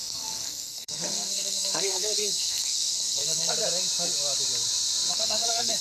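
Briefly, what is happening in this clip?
A steady, high-pitched insect chorus in the forest.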